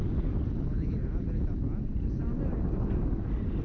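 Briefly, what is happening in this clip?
Wind buffeting the camera microphone in flight under a tandem paraglider: a loud, steady low rumble. Faint, muffled voices come through under it now and then.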